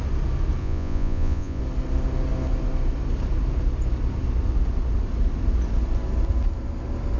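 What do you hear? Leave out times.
A Fiat car's engine heard from inside the cabin as it drives up a hill road.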